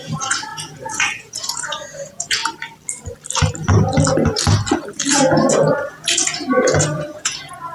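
Close-up eating sounds: wet chewing and lip smacks, with fingers squishing and mixing rice on steel plates, as many small irregular clicks and smacks, busiest about halfway through.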